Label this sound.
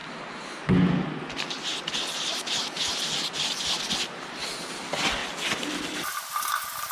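paper wipe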